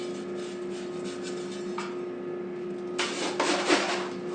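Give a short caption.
Coal scraped up from a steel bucket with a small metal scoop and tossed into a boiler firebox.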